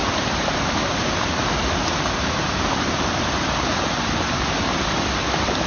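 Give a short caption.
Rocky mountain stream and small waterfall.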